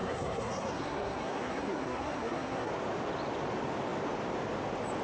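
Steady rush of flowing river water. A small bird gives a short, high, falling chirp twice, once near the start and once near the end.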